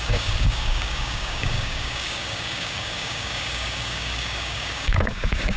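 Steady rush of the FlowRider's thin sheet of water being pumped up over the wave surface, with a couple of soft thumps about half a second in. Near the end, loud knocks and rattles as the camera is picked up and handled.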